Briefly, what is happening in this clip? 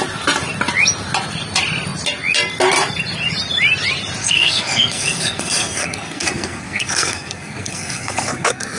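Metal spatula knocking and scraping against a steel wok while jujube pickle is stirred in its thick bubbling syrup: many irregular clinks.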